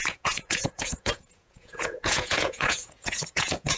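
A deck of tarot cards being shuffled by hand: a quick run of soft card slaps, about five a second, in two bursts with a short pause between.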